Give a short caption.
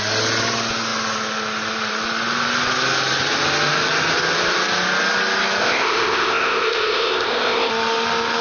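Ferrari 250 GTO's V12 engine running on a race track, its pitch rising and falling with revs. It is loudest.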